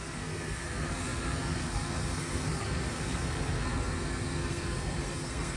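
A pressure washer running steadily, its jet hissing as it sprays the outdoor condenser unit of a split-type air conditioner for cleaning.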